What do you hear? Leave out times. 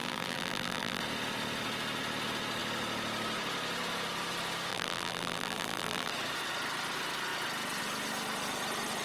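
Mitsubishi MT1601 compact tractor's diesel engine running, its speed rising and falling several times.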